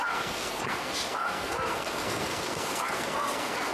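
A dog barking, about six short barks spaced irregularly, over a steady background hiss.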